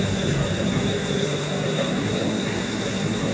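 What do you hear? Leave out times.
A distant engine drones low and steady over a constant background hiss.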